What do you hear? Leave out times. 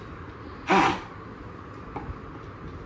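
Electric hand blender run in short pulses in a jug of milk and Oreo biscuits, its motor whirring up and falling back each time.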